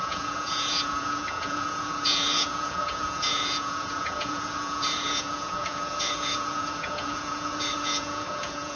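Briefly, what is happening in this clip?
Okamoto Accugar 124N hydraulic surface grinder running with a steady machine hum.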